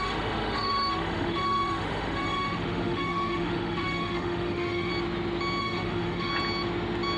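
Heavy excavator's diesel engine running with a steady drone, while a warning beeper sounds a short, high beep about three times every two seconds, the motion alarm of heavy mining machinery.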